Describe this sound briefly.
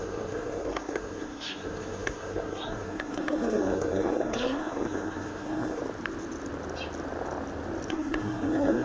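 A breeding chorus of common frogs croaking steadily in spawning season, with scattered small clicks over it.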